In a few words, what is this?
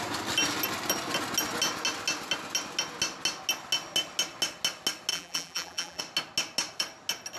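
hammer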